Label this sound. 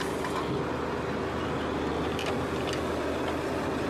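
garbage truck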